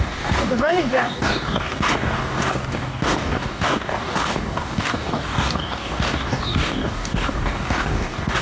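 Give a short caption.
Footsteps on a dirt and gravel trail at a steady walking pace, with voices in the background.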